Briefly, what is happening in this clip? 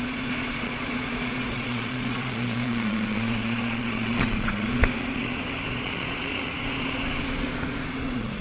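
Jet ski engine running at speed with a steady drone over the hiss of water spray.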